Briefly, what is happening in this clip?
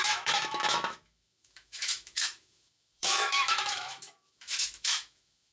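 Mechanical spring-powered Umarex Beretta 90two airsoft pistol firing 6mm BBs.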